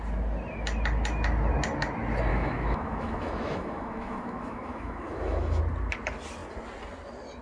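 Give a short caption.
Footsteps and camera-handling noise as someone walks through a room with litter on the carpet: a low rumble throughout.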